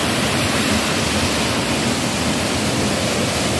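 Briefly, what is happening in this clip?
Waterfall pouring into a rock pool: a steady rush of falling water.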